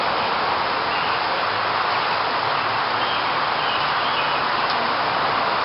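Steady outdoor background hiss, with a few faint, short chirps now and then.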